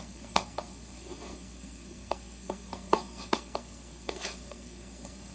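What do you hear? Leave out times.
Plastic Elmer's glue bottle being squeezed and handled over a plastic bowl.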